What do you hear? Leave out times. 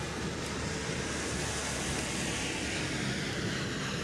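A vehicle passing on a wet road.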